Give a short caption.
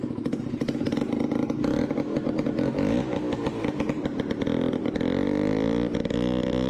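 Two-stroke 250 Rotax snowmobile engine in a homemade racing lawnmower, running steadily.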